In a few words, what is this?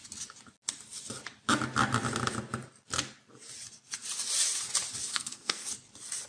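paper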